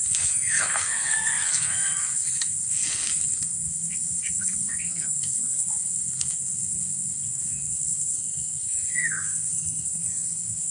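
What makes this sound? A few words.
rooster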